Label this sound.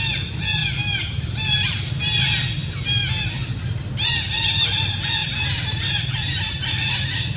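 animal call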